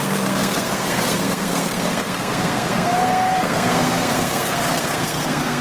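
Dirt-track race cars running laps around the oval, their engines heard together as a loud, steady din with a low hum. A thin wavering tone sounds about two and a half seconds in.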